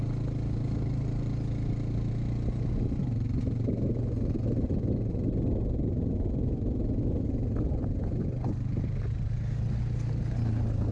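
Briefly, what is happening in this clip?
Side-by-side UTV's engine running steadily while driving a dirt trail, a low even drone, with rough tyre and chassis rattle.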